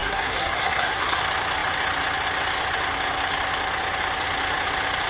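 Fire engine's diesel engine idling: a steady rumble with a faint constant whine over it.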